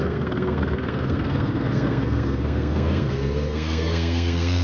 Silverstone Circuit, Towcester, United Kingdom - British Superbikes 2000 ... race one ...
British Superbikes 2000 ... race one ... one point stereo mic to minidisk ...